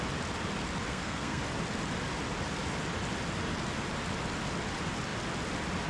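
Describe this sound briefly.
Heavy rain pouring steadily on the ground and trees.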